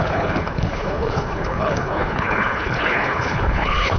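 A football kicked back and forth in quick passes, giving a string of short thuds, among players' calls and shouts.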